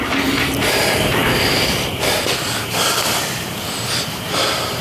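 A person breathing hard: a run of noisy breaths in and out.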